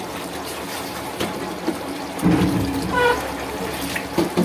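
Chicken curry bubbling and sizzling gently as it fries on low flame in an aluminium pot, with a thump about two and a half seconds in.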